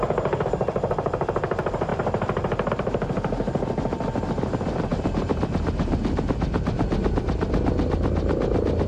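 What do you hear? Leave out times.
Helicopter running, its rotor blades beating in a fast, steady chop.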